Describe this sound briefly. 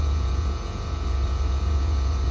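Air-conditioner outdoor unit running, its Copeland scroll compressor and fans giving a loud, steady low hum with a few brief dips.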